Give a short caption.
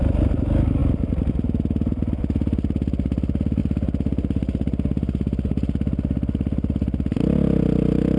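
Dirt bike engine running hard while riding a motocross track, heard from the rider's helmet camera.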